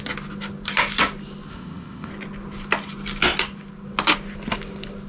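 Scattered light clicks and taps from handling metal bookmarks fresh out of a heat press, as the sublimation paper and tape are taken off them.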